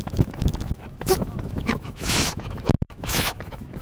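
Clothing rustle and breathing picked up by a body-worn microphone on a running hurdler, with stronger bursts about once a second.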